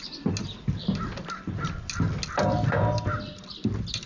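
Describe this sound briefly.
Footsteps and the knocks of fishing gear being carried as someone climbs down onto a wooden dock.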